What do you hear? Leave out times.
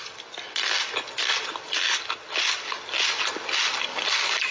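A man kissing a cat's head over and over.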